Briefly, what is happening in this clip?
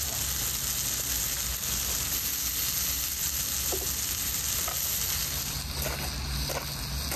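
Diced bell peppers and red onions sizzling in a large black pan over a wood fire, stirred with a wooden spatula that scrapes and taps against the pan now and then. A low steady rumble runs underneath.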